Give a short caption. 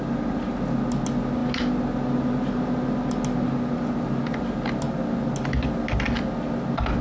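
Computer keyboard and mouse clicks: scattered single keystrokes and clicks.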